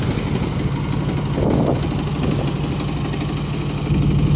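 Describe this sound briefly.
Engine of a Fiber-Fab Gazelle kit car (1929 Mercedes replica) idling steadily at an even pitch.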